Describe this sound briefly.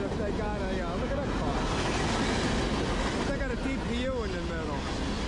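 Long freight train of covered hoppers and tank cars rolling past close by: a steady rumble and clatter of wheels on rail.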